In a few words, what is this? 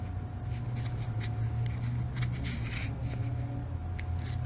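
crochet hook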